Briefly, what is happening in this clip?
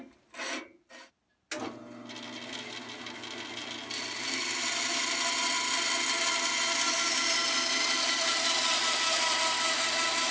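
A few short strokes of a bandsaw blade rubbing against a carborundum stone, deburring the freshly sharpened teeth.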